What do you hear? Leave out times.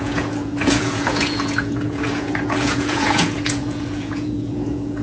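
Sliced cucumbers and onions being stirred in a sugar-vinegar brine with a spatula in a plastic bowl: wet squishing and sloshing.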